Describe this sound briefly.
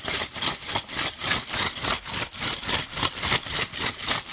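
Metal crown bottle caps shaken together, a continuous clinking rattle repeating in a fast, even rhythm.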